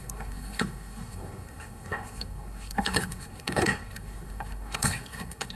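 Plastic hard-drive sled clicking and knocking as it is handled and lined up with the drive bay: scattered sharp clicks, with a quick cluster of several about three to four seconds in.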